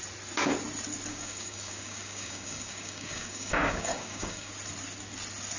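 Metal wire whisk stirring yogurt and sugar in a glass bowl, with two sharp clinks of the whisk against the glass, about half a second in and about three and a half seconds in, the second louder.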